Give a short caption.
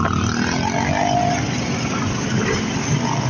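Motorcycle running through city streets, its engine mixed with steady road and wind noise and passing traffic.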